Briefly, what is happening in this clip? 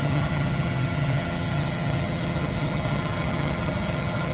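Sailboat's engine running steadily under motor, heard from inside the cabin.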